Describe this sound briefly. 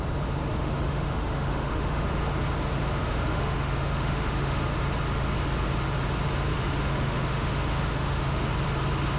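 Helicopter in flight: steady loud engine and rotor noise, a low hum under a dense hiss.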